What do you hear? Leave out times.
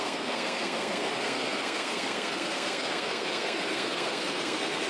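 A rocky river in spate, its white water rushing steadily over boulders and small falls, swollen after rain.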